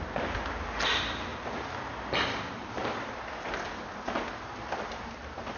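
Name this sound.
footsteps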